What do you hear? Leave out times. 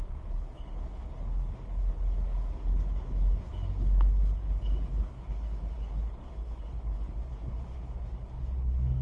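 Steady low rumble of a ride on a Doppelmayr chairlift, heard from the chair under its closed bubble hood.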